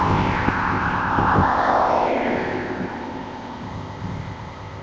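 A car driving past on the road, its tyre and engine noise swelling to a peak about two seconds in, then fading away, over a low wind rumble on the microphone.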